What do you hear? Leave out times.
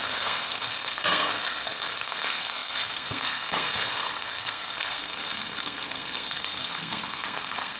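Eggplant pieces sizzling in oil in a stainless steel pan as a wooden spatula stirs them, with scraping and sharp knocks of the spatula against the pan.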